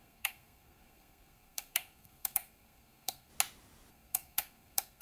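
Metal toggle switches on a Jumper T8SG Plus radio transmitter being flicked through their positions: about eleven sharp clicks, several in quick pairs.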